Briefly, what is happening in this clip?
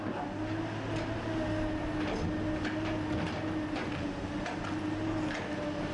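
Hydraulic excavator running with a steady whine while its demolition crusher jaws break into a concrete wall.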